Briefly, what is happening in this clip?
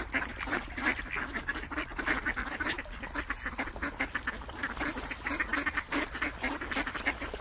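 A flock of ducks quacking without a break, many short calls overlapping one another.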